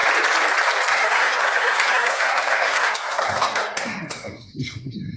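Audience applauding steadily, dying away about three and a half seconds in; a low hum comes in as the clapping fades.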